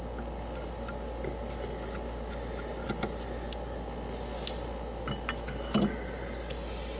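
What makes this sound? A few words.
motor housing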